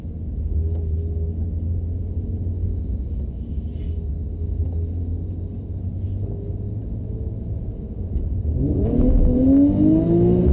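BMW M5 engine heard from inside the cabin. It runs at a low, steady rumble at first. About eight and a half seconds in it revs up and then back down, louder.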